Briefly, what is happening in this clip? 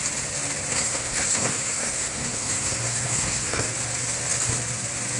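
Light taps and rustles as small plastic toy figurines are handled and set down on a surface, over a steady background hiss.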